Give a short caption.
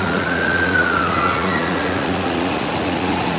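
Railway station platform ambience: a steady rushing noise with a low electrical hum.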